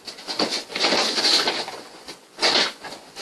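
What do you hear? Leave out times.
Pocket knife cutting packing tape on a cardboard shipping box: irregular scratchy scraping and rubbing strokes.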